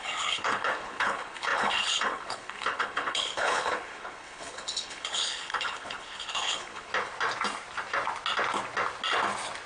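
Steel spoon clinking and scraping against a stainless steel pot and a steel plate as coarsely ground pearl millet is added by the spoonful to boiling water and stirred in, a series of irregular light clinks.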